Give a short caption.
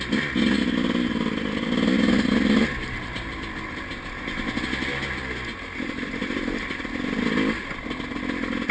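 Dirt bike engine revving up and dropping back again and again as it is ridden along a rough trail, with the bike clattering over bumps.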